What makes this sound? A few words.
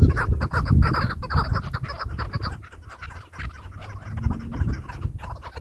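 chukar partridge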